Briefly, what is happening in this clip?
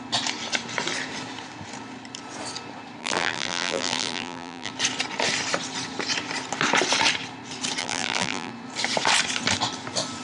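A sheet of paper being folded and creased by hand, rustling and crackling in irregular bursts of short, sharp strokes as the folds are pressed flat. A faint steady hum runs underneath.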